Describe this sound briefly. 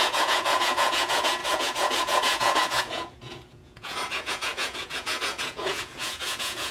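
Hand-sanding wood edges with a sanding block: quick back-and-forth rasping strokes in long runs, with a few short pauses, easing off the sharp edges.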